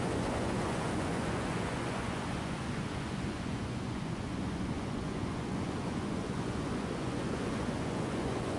at the beach, Sound of the waves
Zoom H2n MS+XY
Pingtung County, Taiwan, 2 April 2018